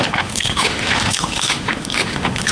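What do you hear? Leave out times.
Close-miked eating of cheese-covered fries and a cheeseburger: steady chewing and biting, with many short, wet mouth clicks and crunches.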